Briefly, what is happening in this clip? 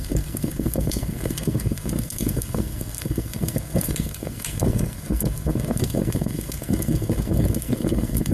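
Wood logs burning in a fireplace, crackling with many irregular sharp pops and snaps over a low steady rumble of the flames.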